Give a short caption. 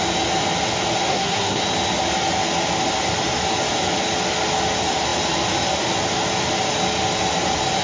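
Rowenta vacuum cleaner running steadily, its motor giving a constant whine over the rush of air through the hose.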